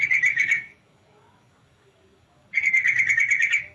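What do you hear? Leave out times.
Female yellow-vented bulbul calls of the kind played to draw males to answer.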